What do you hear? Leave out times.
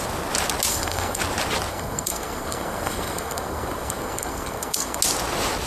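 Tent fabric rustling as it is spread out.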